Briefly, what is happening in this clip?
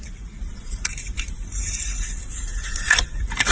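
A blade carving and shaving a bar of soap: a dense run of crisp, irregular clicks, crackles and short scrapes as the soap is cut.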